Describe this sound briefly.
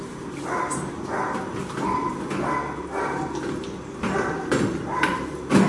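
A long spoon stirring a thick shredded-chicken and flour filling in an aluminium pot, knocking and scraping against the pot again and again, with voices in the background.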